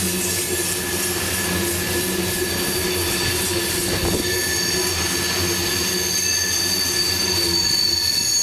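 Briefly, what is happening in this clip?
Coal hopper cars rolling past on a curve, their wheel flanges squealing against the rail in several steady high tones over the continuous rumble of the wheels.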